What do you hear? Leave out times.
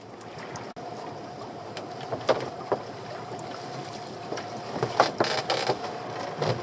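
Small open boat's outboard motor running steadily while a lobster pot line is hauled in by hand over the gunwale, with scattered knocks and rustles from the rope and the hauling.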